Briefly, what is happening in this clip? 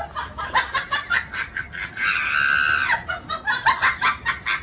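Young women shrieking and laughing in quick repeated bursts.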